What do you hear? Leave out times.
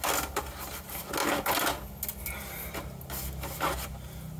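Handling noise: scattered clicks, knocks and rubbing of a plastic RC truck body shell being worked off its chassis, over a low steady hum.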